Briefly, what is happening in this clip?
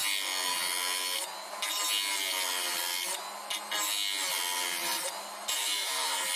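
Hand-held Minicraft rotary tool running, its motor whining steadily.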